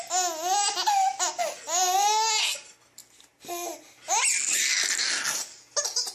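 Baby laughing in repeated bouts of giggles, with a short lull about two and a half seconds in.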